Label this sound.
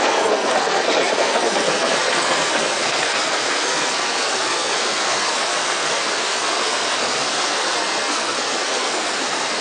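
diesel train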